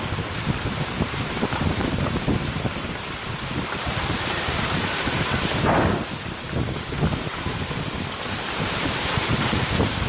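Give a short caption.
Torrential rain falling hard on pavement and parked vehicles: a loud, steady, dense hiss, with irregular low rumbling surges under it.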